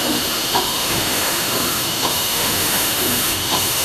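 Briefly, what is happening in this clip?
Bobst SP 1260 E platen die-cutting press running in production: a steady hiss with a regular mechanical clatter as the machine cycles sheets through.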